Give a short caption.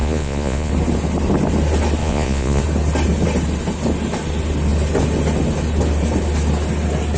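Express passenger train running on the track: a steady low rumble with wheels clattering irregularly over rail joints.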